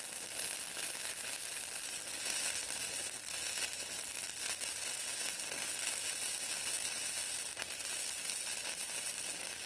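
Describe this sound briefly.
Flux-core wire-feed welding arc crackling steadily while a crack in a cast iron engine block is welded shut.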